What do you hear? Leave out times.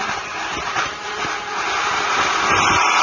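Rolling-shutter bottom-section roll forming machine running, with its steel cut-off saw unit over the profile.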